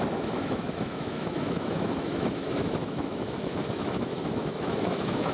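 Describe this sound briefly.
Steam-hauled train running at speed, heard from an open carriage window: a steady rush of rolling and wind noise.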